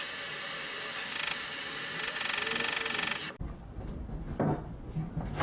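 Small handheld gas torch hissing steadily as it heats the steering rack housing around a press-fit bearing, to expand the metal so the bearing releases. The hiss cuts off suddenly about three seconds in and is followed by a few sharp knocks.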